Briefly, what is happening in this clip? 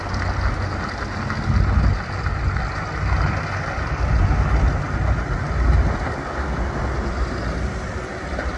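2007 Kenworth T800 sleeper tractor driving at low speed.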